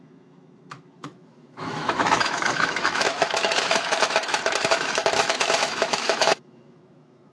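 Two sharp clicks, then a fruit machine's coin hopper dumping its coins: a loud, rapid clatter of coins pouring out for about five seconds that stops suddenly, as the hopper runs empty.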